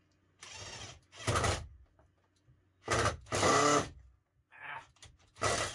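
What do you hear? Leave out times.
Bosch 12-volt cordless drill/driver running in short bursts, driving a coated deck screw through a shower-rod bracket into the wall stud.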